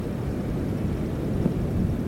烏石鼻, Taiwan - Thunder
sound of the waves, Thunder
Zoom H2n MS+XY